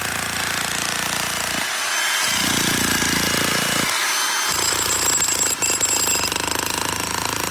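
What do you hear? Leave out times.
Corded electric demolition hammer with a pointed chisel bit hammering steadily into a concrete slab, breaking it up.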